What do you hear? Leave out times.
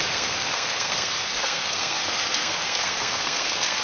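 Steady rain falling during a thunderstorm, with scattered drops ticking close by.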